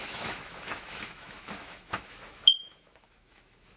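Clothing rustling and shuffling as a pair of cargo pants is pulled on, with a small knock about two seconds in. Near the three-quarter mark comes one sharp metallic clink that rings briefly, after which it goes quiet.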